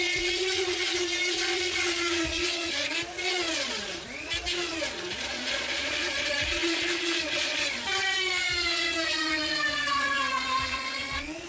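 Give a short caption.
Small pen-style rotary tool running with a high whine as its fine bit grinds a groove along a seam in chipboard.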